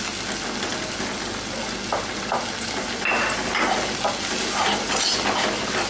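Semolina cooking in ghee and water in a kadai, sizzling steadily while a wooden spatula stirs it, with several short knocks and scrapes of the spatula against the pan from about one and a half seconds in. The hot water has just been added and is being absorbed into the roasted semolina.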